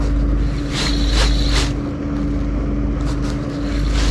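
Steady hum of a boat motor running, under a low wind rumble. About a second in, a short higher whirr lasts under a second.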